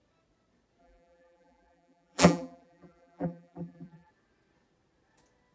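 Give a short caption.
A slingshot shot.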